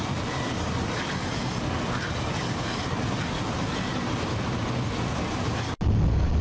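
Steady rushing wind and road noise in a moving car with the window open, the wind buffeting the microphone. About six seconds in it breaks off sharply and gives way to a louder, deeper rumble of wind and road noise.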